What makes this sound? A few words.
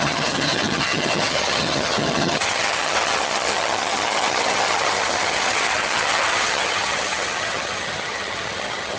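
jet airliner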